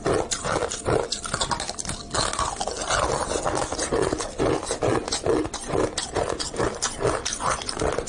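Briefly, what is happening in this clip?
A person biting and chewing hard moulded ice, with dense, irregular crunching and crackling.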